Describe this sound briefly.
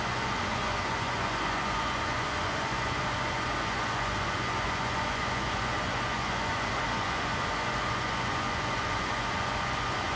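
Steady, loud drone of olive oil mill machinery running, with a few steady whining tones over it.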